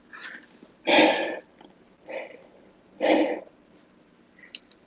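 A person's breathy exhalations: four short puffs of breath about a second apart, the second and fourth the loudest.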